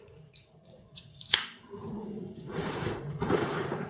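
A single sharp click about one and a half seconds in as the Opinel folding knife's blade is snapped shut, then soft rustling of the nylon fishing bag as hands work at its side pocket.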